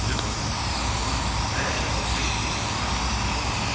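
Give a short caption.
Aerosol spray-paint can spraying onto a styrofoam model airplane: a steady, unbroken hiss.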